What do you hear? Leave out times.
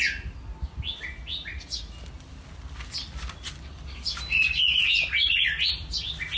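Caged red-whiskered bulbuls singing and calling.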